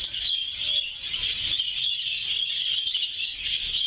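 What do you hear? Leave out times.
A flock of budgerigars (budgies) chattering and chirping together in a dense, unbroken high twitter.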